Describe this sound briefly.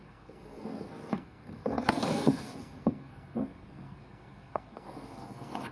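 Chalk scraping on a blackboard in drawn strokes.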